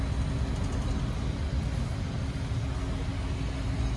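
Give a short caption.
Cabin noise of a small business jet rolling along the runway: the jet engines and airflow make a loud, steady low rumble with a constant hum through it.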